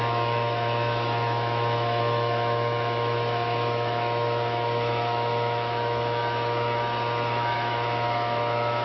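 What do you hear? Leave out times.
Electric motor spinning a wheel.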